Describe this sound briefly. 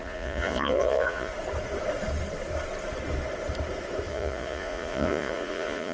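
Muffled underwater sound in a swimming pool, heard from a camera below the surface: water churned by finned swimmers and rising air bubbles, over a steady hum. A few short knocks break through.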